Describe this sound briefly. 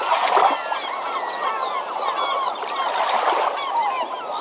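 A flock of birds calling, many short overlapping calls.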